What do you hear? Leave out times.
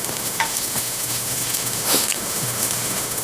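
Food frying in oil in a frying pan, with a steady sizzle and a few sharp clicks.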